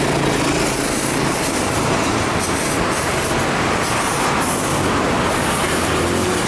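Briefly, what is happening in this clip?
Busy city street traffic: a steady rumble of car and motorbike engines and tyres on the road.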